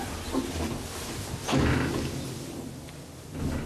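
KONE elevator car's sliding doors closing, ending in a sharp thump about two seconds in, with a softer knock near the end.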